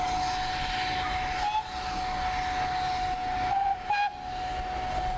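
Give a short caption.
Steam locomotive whistle sounding in the distance.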